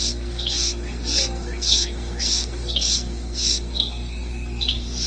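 Wild animal chorus: a high call repeats about twice a second, with short chirps and faint rising peeps mixed in, over a faint steady hum.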